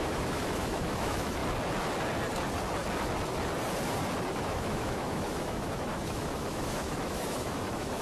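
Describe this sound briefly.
Wind buffeting the microphone over water rushing past a moving boat on open, choppy ocean: a loud, steady rush.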